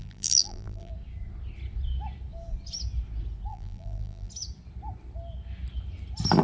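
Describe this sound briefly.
Small birds chirping in short, high calls, over and over.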